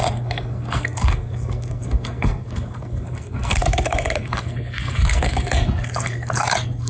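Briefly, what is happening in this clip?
A Shiba Inu crunching and chewing a raw carrot: a continual run of sharp crunches.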